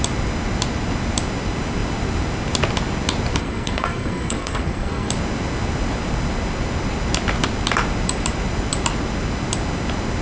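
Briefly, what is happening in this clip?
Scattered, irregular clicks of a computer keyboard and mouse being worked, a few at a time with pauses between, over a steady low hiss.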